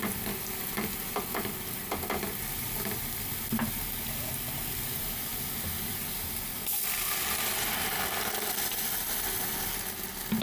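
Onion and green-pepper filling frying in oil in a steel pot, with light scrapes and taps of a silicone spatula stirring it over a steady sizzle. About seven seconds in, a sudden louder sizzle starts as tomato purée hits the hot pot, fading over about three seconds, then a knock near the end.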